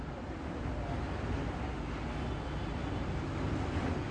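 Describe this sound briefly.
Steady background noise with a low rumble and no speech.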